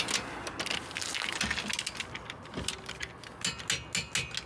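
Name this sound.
lug wrench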